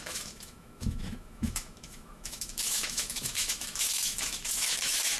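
A foil wrapper of a 2019 Panini Select football card pack crinkling and tearing as it is pulled open by hand, mostly in the second half. Two soft low thumps come just after a second in.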